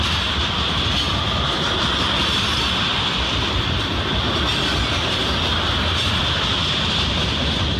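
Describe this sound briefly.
Freight train cars rolling past close by: a steady rumble of steel wheels on rail under a constant high squeal, with a few sharp clacks as wheels cross rail joints.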